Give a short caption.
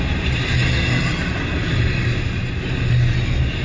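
Double-stack intermodal container train passing close by.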